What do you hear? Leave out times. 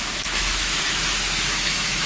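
Zucchini stuffed with ground meat frying in a pan of oil: a steady sizzle.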